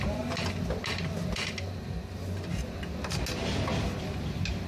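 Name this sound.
hand tools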